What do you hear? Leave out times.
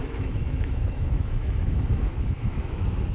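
Mountain bike rolling fast down a dirt flow trail: wind buffeting the action camera's microphone over the rumble of the tyres, with frequent short knocks and rattles from the bike over bumps.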